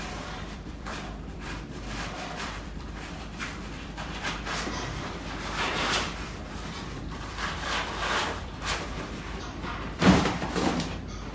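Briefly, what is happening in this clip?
Rustling of a portacot bassinet's fabric with scattered clicks and knocks from its clips and frame, as the bassinet is hooked onto the cot's top rails.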